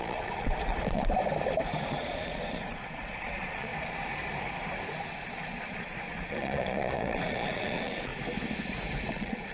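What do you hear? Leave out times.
Scuba diver breathing through a regulator underwater.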